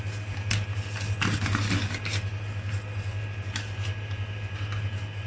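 A few soft clicks and rustles, mostly in the first half, as hands work under a 3D printer's bed adjusting the levelling knob with a slip of paper, over the steady hum of the powered-on printer.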